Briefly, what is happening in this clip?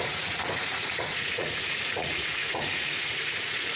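Surmai fish pieces frying in hot mustard oil in a kadai.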